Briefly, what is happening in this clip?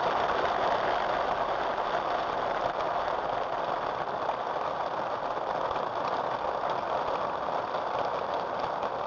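Steady rush of heavy rain on a Jeep Wrangler and spray from its tyres on the wet road, heard inside the cabin while driving, with the engine running underneath.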